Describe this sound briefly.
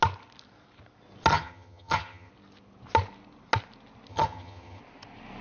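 Batoning.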